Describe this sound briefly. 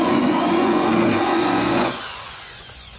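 Corded electric drill boring a 35 mm concealed-hinge cup hole into a plywood cabinet door, in two steady runs.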